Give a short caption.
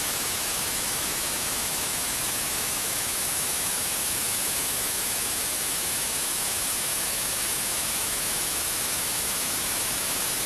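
12-volt 250 psi mini air compressor running as it inflates a flat car tire, a steady buzzing whine.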